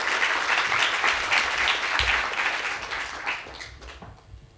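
Audience applauding, the clapping dying away over the last second or two.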